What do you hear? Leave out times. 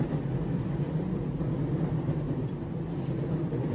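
JR E231 series commuter EMU running, heard inside the passenger car: a steady low rumble of wheels and running gear on the rails with a few faint knocks.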